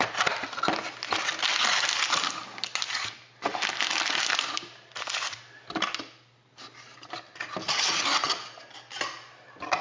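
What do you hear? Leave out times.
Plastic shrink wrap crinkling and crumpling as it is stripped off a trading card box.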